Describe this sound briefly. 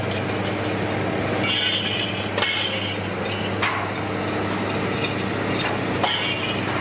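Cable logging yarder's engine running steadily with a low hum while a log is hauled up the slope on the cable, with a few sharp metallic clinks and knocks.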